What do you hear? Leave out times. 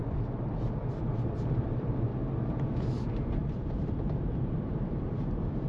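Jeep Wrangler Rubicon Unlimited with its 2.0-litre turbocharged petrol four-cylinder on the move.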